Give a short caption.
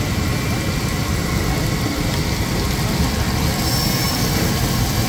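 Whole fish deep-frying in a large karahi of hot oil, sizzling, over a steady low rumble and background voices.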